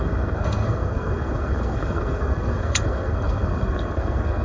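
Steady low rumble inside a car's cabin, the sound of the vehicle's running engine at idle, with a few faint clicks, the sharpest about three seconds in.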